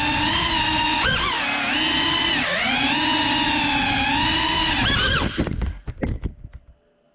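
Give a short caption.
FPV quadcopter's brushless motors and propellers whining, the pitch rising and falling with the throttle.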